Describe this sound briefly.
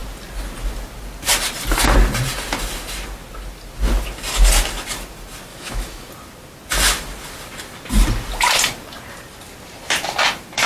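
Eating sounds of a kebab being chewed.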